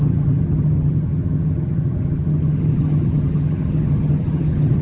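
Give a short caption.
Cabin noise of a Sukhoi Superjet 100 climbing after takeoff: its PowerJet SaM146 turbofans and the airflow give a steady low rumble inside the cabin, with a faint steady hum under it.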